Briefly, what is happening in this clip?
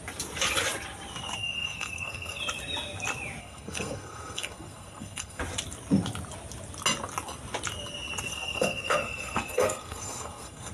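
Small crunches, crackles and clicks of pani puri shells being handled, filled and bitten.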